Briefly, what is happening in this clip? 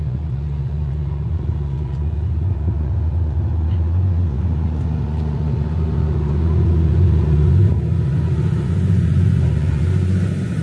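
Diesel generator engines of the Twilight Express Mizukaze (JR West 87 series hybrid train) running beside the platform, a steady low drone.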